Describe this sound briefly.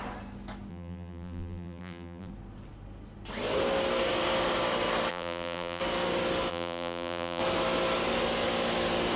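Electric pressure washer running with a steady motor hum and the hiss of the spray jet hitting the dirt bike.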